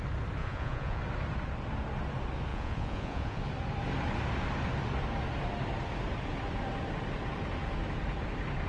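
Steady low rumble of diesel semi-truck engines idling in the lot, with a faint steady whine joining about three and a half seconds in.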